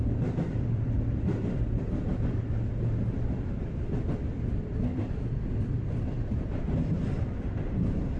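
Subway train running through a tunnel, heard from inside the car behind the driver's cab: a steady rumble of wheels on rail with occasional clicks over rail joints. Under it is a low hum that fades about three seconds in.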